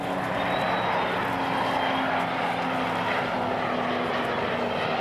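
Mixed formation of F-15 and XF-2 jet fighters with a T-3 propeller trainer flying past: a steady rush of jet engine noise, with a few engine tones sliding slowly down in pitch as the aircraft go by.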